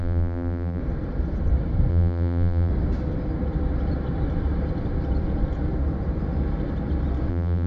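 A diesel pushboat under way on the river, heard across the water as a steady low rumble with a faint steady hum through it.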